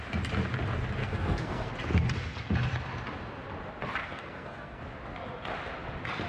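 Hockey game in progress: sharp knocks and thuds of sticks, puck and bodies against the boards, over the rink's steady background noise.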